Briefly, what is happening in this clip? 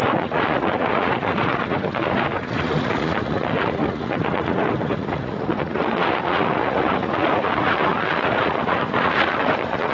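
Wind buffeting the microphone on a moving motorcycle at about 30 km/h: a loud, steady rushing roar with constant flutter, the bike's engine and road noise blended underneath.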